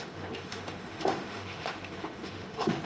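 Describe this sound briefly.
Siberian husky mother licking a newborn puppy clean just after its birth: irregular wet licking smacks, a few of them sharper than the rest.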